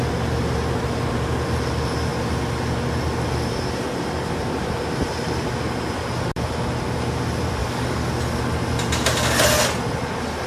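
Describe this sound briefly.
Liebherr 984 crawler excavator's diesel engine running steadily as the machine works its way onto a lowbed trailer.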